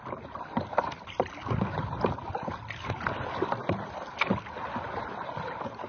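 Paddle strokes from a stand-up paddleboard in calm water: the paddle blade dipping and pulling, with splashing, dripping and gurgling water and short sharp clicks, the sharpest about four and a half seconds in.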